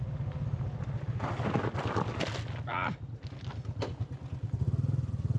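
Small 125cc motorbike's engine running steadily as it rides over loose gravel. Louder crunching and rattling from the gravel under the tyres comes in bursts between about one and a half and three seconds in.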